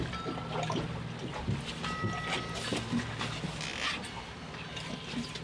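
Water lapping against a small boat's hull, with scattered light knocks and clicks. A low steady hum underneath fades out a little past halfway.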